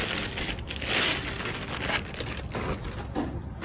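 Wrapping crinkling and tearing as an item is unwrapped by hand, loudest about a second in.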